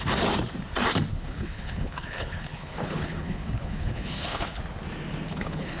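Snow brush sweeping snow and crusted freezing-rain ice off a car windshield: two quick strokes about half a second and half a second in, then fainter brushing, over a steady low rumble.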